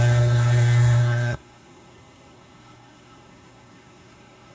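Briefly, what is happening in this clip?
Corded electric hair clippers buzzing steadily while tapering short hair at the nape.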